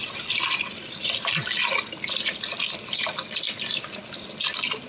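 Kitchen tap running into a glass bowl of cauliflower florets, with splashing and dripping as a hand swishes the florets to rinse them.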